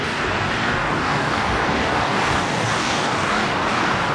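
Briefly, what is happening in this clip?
Twin Rolls-Royce Trent turbofans of a Boeing 777-200ER at takeoff thrust, heard from a distance across the airfield as a steady jet roar through the takeoff roll and liftoff.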